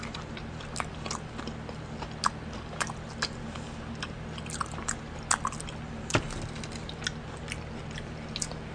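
Close-up chewing of a mozzarella corn dog: soft wet mouth clicks and smacks scattered throughout, over a steady low hum.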